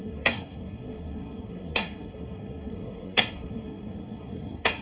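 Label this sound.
metronome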